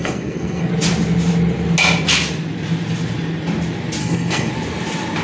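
A few knocks and thumps as a puppy is lifted out of a cardboard box and set down on a stainless-steel exam table, the loudest about one and a half seconds in, over a steady low hum.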